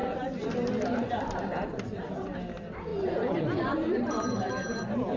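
Overlapping chatter of several people talking in a room. A little past four seconds in, a brief high ringing tone sounds over the talk for under a second.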